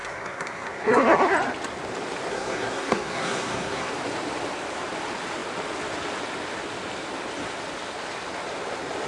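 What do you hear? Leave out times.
Steady rush of sea surf washing over rocks.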